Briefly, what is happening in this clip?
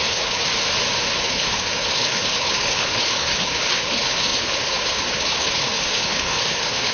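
Small waterfall cascading over rock ledges: a steady, even rush of falling water.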